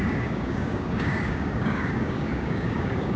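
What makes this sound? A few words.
crow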